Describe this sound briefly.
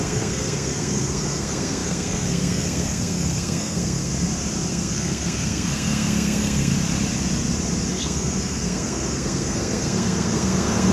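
Steady, distant rumble of an airliner's jet engines at idle, mixed with the engines of fire trucks pumping a water-salute arch.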